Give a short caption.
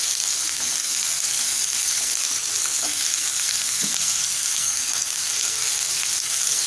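Chopped onion sizzling in oil on a hot iron dosa tawa as the pieces are sprinkled over it: a steady hiss with a few faint light ticks.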